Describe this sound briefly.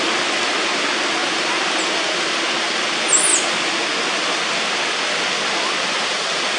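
Steady outdoor hiss.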